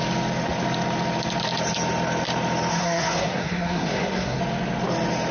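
John Deere compact tractor's diesel engine running steadily as the backhoe digs into a tree stump under hydraulic power, with a few faint ticks about one and a half seconds in.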